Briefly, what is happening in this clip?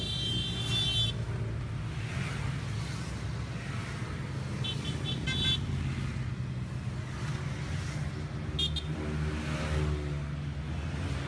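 A column of maxi-scooters riding past, their engines running steadily. Scooter horns beep.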